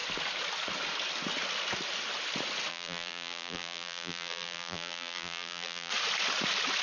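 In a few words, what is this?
stream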